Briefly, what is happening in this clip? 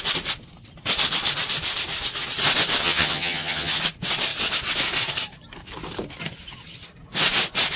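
Hand sanding of a rusty corrugated galvanized iron roof sheet with 100-grit sandpaper to strip the surface rust: rapid back-and-forth scratchy rubbing strokes. The strokes stop briefly several times.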